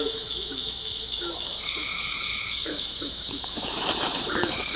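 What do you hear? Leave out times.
Night-time wetland chorus of frogs and toads.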